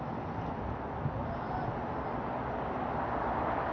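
Jet airliner engines running as the aircraft taxis past, a steady rushing roar that grows louder throughout.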